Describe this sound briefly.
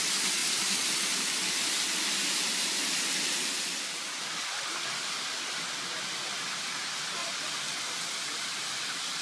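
Steady rushing hiss of steam and water at a geothermal field.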